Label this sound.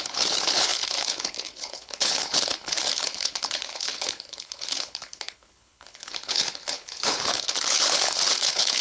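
plastic bag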